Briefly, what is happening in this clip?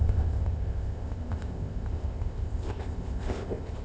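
Steady low rumble of a moving vehicle heard from inside, with a constant low hum and a few light rattles.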